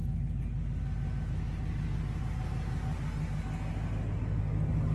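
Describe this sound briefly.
1995 Chevrolet Impala SS's 5.7-litre LT1 V8 idling steadily.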